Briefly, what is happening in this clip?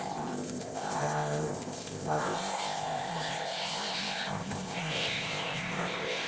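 Rally cars, a Mini and a Renault Clio among them, driving a twisty stage: the engines rev up and fall back again and again through gear changes and corners.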